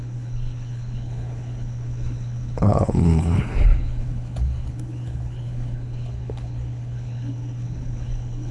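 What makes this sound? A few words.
keyboard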